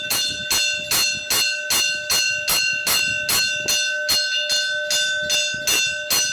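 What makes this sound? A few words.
bell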